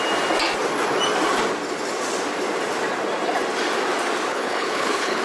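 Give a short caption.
Steady machinery noise of a robotic car-body assembly line.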